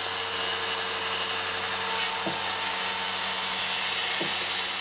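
DeWalt circular saw running steadily as it crosscuts through a clamped stack of four 1.5-inch red oak posts, a steady motor tone under the noise of the cut.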